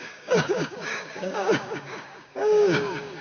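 Wordless vocal cries from performers: several short calls that fall in pitch, then a louder drawn-out cry about two and a half seconds in.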